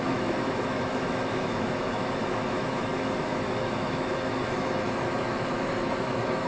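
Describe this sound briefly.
Steady blowing hiss and hum of a fan or blower on the repair bench, unchanging, with a few faint constant tones in it.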